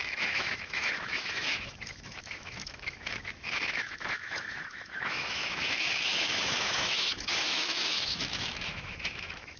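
Mountain bike descending a dirt forest track at speed: wind rushing over the microphone, with tyres crackling and scraping over the soil and leaf litter and the bike rattling over bumps. The rushing is loudest about five and a half to seven and a half seconds in.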